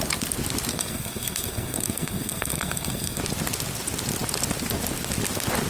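Campfire crackling under a wire grill grate, with several sharp pops.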